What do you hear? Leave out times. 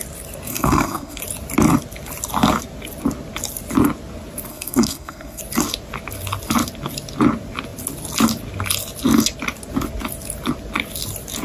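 Close-up chewing of a soft, crumbly lump of chalk.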